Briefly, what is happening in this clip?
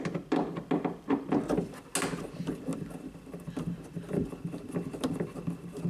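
Torx T15 screwdriver backing out a small bolt from a trunk-lid bracket by hand.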